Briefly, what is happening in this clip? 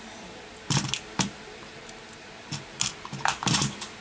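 Sharp clicks and taps in several short clusters as small tools and parts are handled on a phone-repair workbench, over a faint steady hum.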